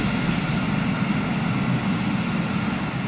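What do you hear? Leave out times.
Class 66 diesel locomotive's EMD two-stroke V12 engine running steadily while it creeps along behind a freight train.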